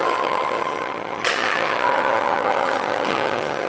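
Indoor ice rink during a youth ice hockey game: a steady wash of crowd voices and skating noise, with one sharp knock about one and a half seconds in.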